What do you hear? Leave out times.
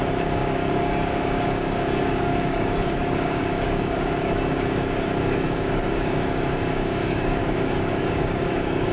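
Goggomobil's small two-stroke twin engine running steadily at cruising speed, heard from inside the cabin together with road noise.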